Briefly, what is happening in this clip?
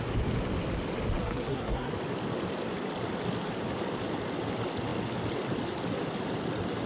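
Small moorland stream rushing and splashing steadily over rocks.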